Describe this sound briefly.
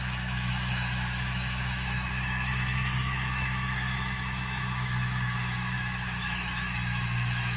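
Tractor diesel engine running steadily under load as it pulls a bed-forming implement through tilled soil.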